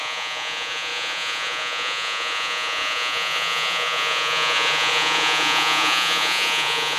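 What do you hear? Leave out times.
Vintage OK Cub .049 two-stroke glow engine on a radio-control glider, buzzing in flight.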